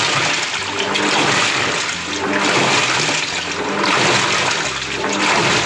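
Water churning and rushing in the tub of a Panasonic 6.2 kg top-load washing machine as it agitates during its Tub Hygiene cleaning cycle. The rush swells about every second and a half as the wash action reverses.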